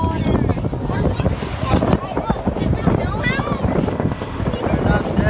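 Wind buffeting the phone's microphone in a steady low rumble over beach surf, with voices breaking in now and then.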